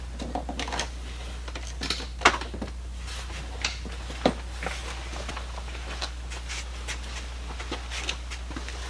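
Hands rummaging through loose items in a bin: scattered light clicks and knocks of objects against one another, with a few sharper knocks in the first half, over a low steady hum.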